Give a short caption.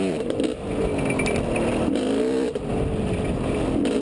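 Honda CR500 single-cylinder two-stroke dirt bike engine running under changing throttle, its pitch rising and falling as the rider works the throttle on the trail, with a rough wind and bump rumble on the helmet-mounted microphone.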